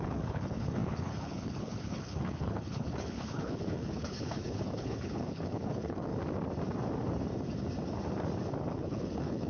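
Passenger train running at speed, heard from an open coach window: a steady rumble of wheels on rails with faint clicks over the rail joints.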